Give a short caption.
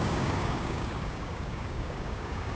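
Ocean waves washing on a beach.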